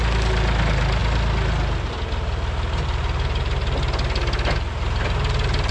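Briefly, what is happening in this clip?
Massey Ferguson loader tractor's engine running, its speed rising and dropping back several times as it works.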